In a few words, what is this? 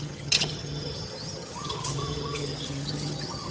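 bird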